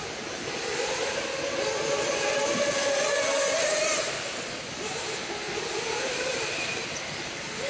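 Several 1/8-scale RC off-road buggies running on a dirt track, their motors whining and rising and falling in pitch with the throttle, loudest about two and a half to three and a half seconds in.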